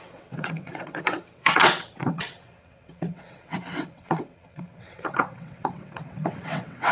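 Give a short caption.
Fine-toothed hand saw, guided by a wooden block, cutting into a softwood beam with fast, even rasping strokes.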